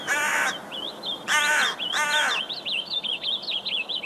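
A crow cawing three times, each caw falling in pitch, while a small bird twitters rapidly and without pause from about a second in.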